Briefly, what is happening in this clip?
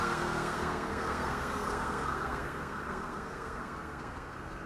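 City street traffic: steady road noise.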